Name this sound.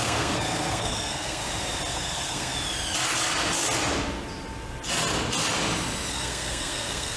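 drill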